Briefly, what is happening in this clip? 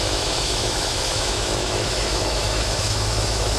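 Air rescue helicopter running on the ground: a steady high turbine whine over a low, rapid rotor beat.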